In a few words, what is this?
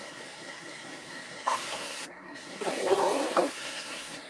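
water tap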